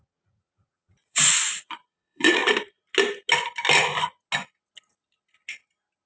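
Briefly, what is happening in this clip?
Metal clinks, knocks and scrapes of a Hawkins pressure cooker lid being worked loose and lifted off.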